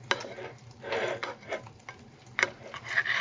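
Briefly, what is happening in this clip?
Knife sawing through a grilled steak on a plate.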